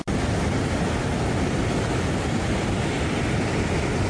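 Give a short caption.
Rushing whitewater of a mountain stream running high, tumbling over and between granite boulders below a waterfall: a steady, loud rush of water.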